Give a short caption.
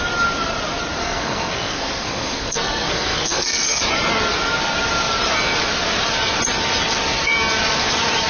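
Birds chirping.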